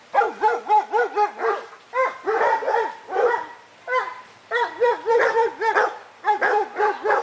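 Several dogs barking excitedly in quick runs of about three or four barks a second, with short pauses between runs and barks overlapping at times.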